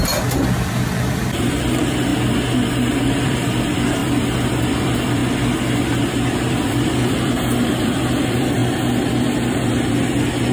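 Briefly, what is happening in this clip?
Steady low mechanical hum of a kitchen appliance.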